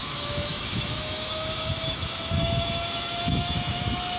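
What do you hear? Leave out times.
Zip line trolley pulleys running along a steel cable, a whine that rises slowly and steadily in pitch as the rider gathers speed.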